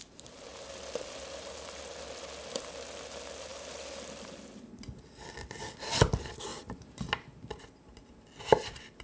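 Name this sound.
knife chopping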